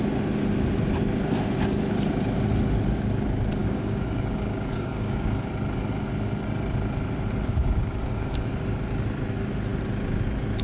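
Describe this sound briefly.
A motor running steadily with an even hum, with a few light clicks and taps of small parts being handled.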